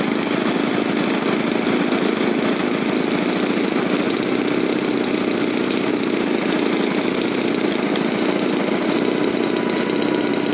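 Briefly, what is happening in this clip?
A small engine running steadily at an unchanging pitch and loudness.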